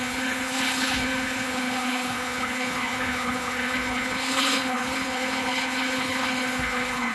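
Small two-stroke nitro glow engine from an RC car running at high speed and steady pitch, driving a pencil sharpener's cutter, with several short gritty bursts as a pencil is ground. Near the end its pitch drops sharply and it settles at a lower idle.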